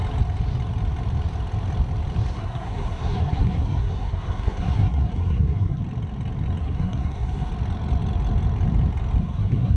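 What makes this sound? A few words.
car engine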